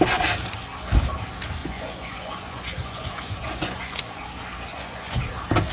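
Chef's knife cutting and trimming a thick dry-aged beef rib steak on a wooden cutting board: faint scraping strokes with a few light knocks.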